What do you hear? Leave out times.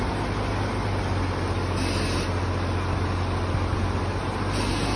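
Jeepney engine idling steadily, a continuous low hum over a steady rush of river water.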